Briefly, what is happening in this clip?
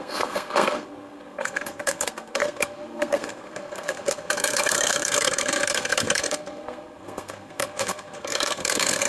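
Hand screwdriver turning screws into the sheet-metal motherboard cover of an all-in-one computer, sped up fivefold: quick clusters of small clicks and rattles, three bursts with short pauses between, over a faint steady hum.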